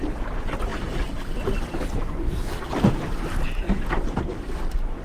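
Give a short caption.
Wind buffeting the microphone over the steady wash of the sea around an open boat.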